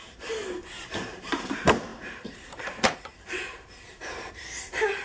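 Two sharp knocks or bangs about a second apart, amid short breathy vocal sounds like gasps.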